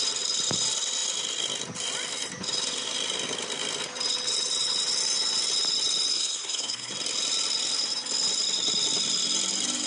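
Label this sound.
power tool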